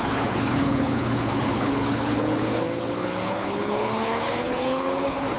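Cars driving past on the road. From about halfway in, one car's engine is heard accelerating, its pitch rising steadily for a few seconds.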